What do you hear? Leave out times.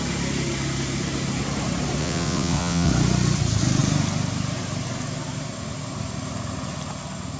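A motor vehicle passing by.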